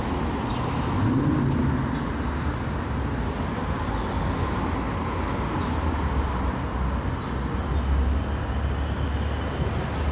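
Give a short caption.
City street traffic: a steady rumble of passing cars.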